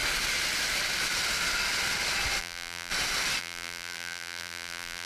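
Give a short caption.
Indoor waterpark din: a steady hiss of spraying and splashing water, with a background of many voices and children's shouts.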